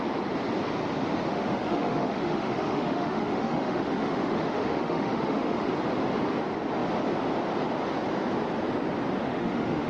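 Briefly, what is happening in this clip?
Breaking ocean surf: a steady, unbroken rush of waves and whitewater.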